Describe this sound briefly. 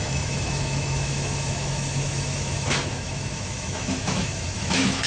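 Stacked aluminium steamer baskets over a burner, a steady hiss of steam with a low hum beneath it. Several sharp metal clanks of steamer baskets or lids being handled.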